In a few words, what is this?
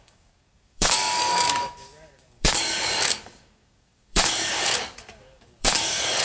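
rifle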